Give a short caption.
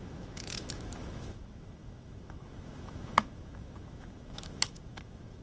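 Clicks and snaps from the fold-out tilt leg on the underside of a TK-FCP096 slim pantograph keyboard as fingers work it.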